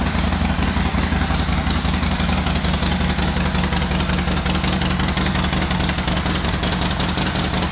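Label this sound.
motorcycle engine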